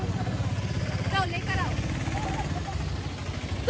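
Small engine of an auto-rickshaw (three-wheeler) idling close by, a steady, rapid low putter.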